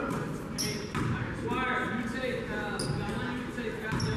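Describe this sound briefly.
Basketball bouncing on a hardwood gym floor during game play, with many short knocks, mixed with players' and onlookers' voices, all echoing in a large gym.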